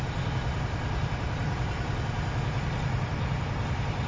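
Semi-truck running at road speed, heard from inside the cab: a steady low diesel engine drone mixed with road noise, unchanging throughout.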